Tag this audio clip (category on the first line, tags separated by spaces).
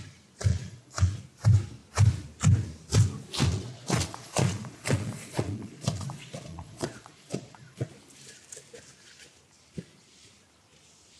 Sound effects > Human sounds and actions
angry forest leaves passing-by rustle walking